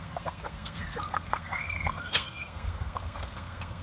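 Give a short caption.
Guinea pigs nibbling grass and shuffling over dry leaves.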